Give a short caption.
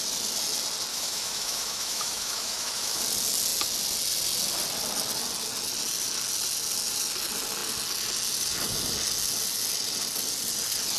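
Oxyacetylene torch flame hissing steadily while heating a copper pipe joint for brazing.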